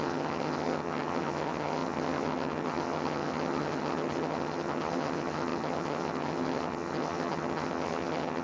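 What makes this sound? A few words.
flowing water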